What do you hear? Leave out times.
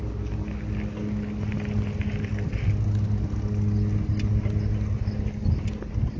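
A bicycle riding along a trail: a steady low hum and rumble.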